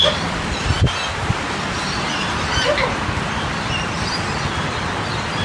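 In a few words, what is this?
parrot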